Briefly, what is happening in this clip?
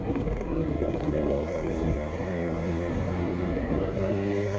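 Small two-stroke moped engine running hard, its pitch climbing and dropping again and again as the throttle is opened and eased.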